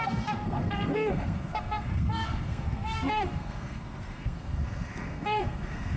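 A flock of geese honking: many calls overlapping at first, then thinning to single honks spaced a second or more apart.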